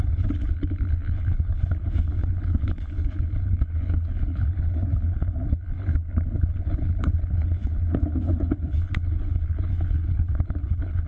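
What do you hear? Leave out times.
Mountain bike ridden fast down a dirt forest trail, heard from a chest-mounted camera: a steady loud rumble of wind and tyre noise on the microphone, with frequent clicks and rattles as the bike hits roots and bumps.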